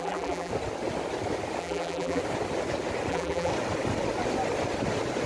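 Sea surf washing and breaking against rocks, a steady low rush, with wind buffeting the microphone.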